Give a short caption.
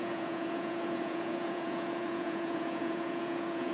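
An engine running steadily, a constant droning tone over a noisy wash.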